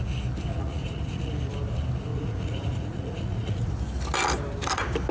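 A small aluminium block being set down onto the metal encoder base: a short scrape followed by a few sharp metallic clicks near the end, over a steady low hum.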